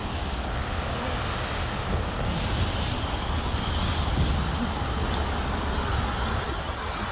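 City street traffic: cars passing on the avenue, a steady low rumble with a hiss over it.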